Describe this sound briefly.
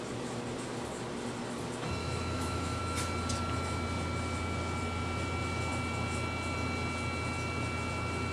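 Laser engraver's gantry and head being jogged between saved positions.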